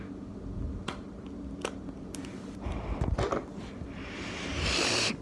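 Small plastic slime containers handled on a hard tabletop: a few sharp clicks and taps, the loudest about three seconds in. This is followed by a rising rush of noise that cuts off suddenly near the end.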